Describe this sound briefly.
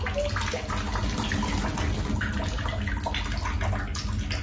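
Water sounds in a small tiled bathroom: a steady wash of water with scattered small splashes and drips.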